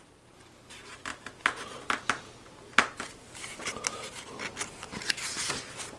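Pages of a picture book being handled and turned: paper rustling with many sharp little crackles. It starts about half a second in.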